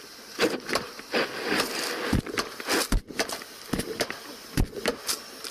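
Irregular thuds and clanks of boots stepping across corrugated metal roofing sheets, a heavy step landing roughly every second.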